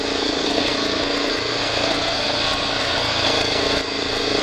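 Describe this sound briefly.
Vehicle engine running steadily at low, even speed while driving along a rough dirt road.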